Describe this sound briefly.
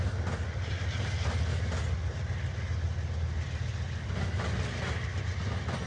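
Amtrak Crescent passenger cars rolling past at speed, a steady rumble with wheels clicking over the rail joints.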